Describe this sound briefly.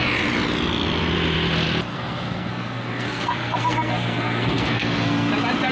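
Diesel engine of a Volvo EW130 wheeled excavator running steadily as it works.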